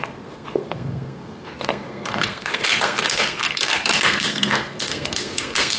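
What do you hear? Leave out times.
Small plastic toy parts and their plastic wrapper being handled by hand: a few scattered clicks.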